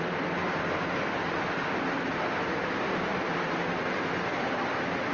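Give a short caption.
A steady, even rushing noise, like a hiss, that holds unchanged throughout.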